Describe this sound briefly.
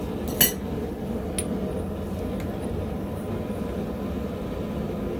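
Steel die pieces clinking against the steel guide of a blacksmith's guillotine tool as they are set in and handled.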